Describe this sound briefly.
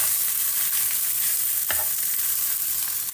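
Green leaves and dried red chillies sizzling as they stir-fry in a non-stick wok: a steady frying hiss with scattered scrapes and taps of the spatula against the pan.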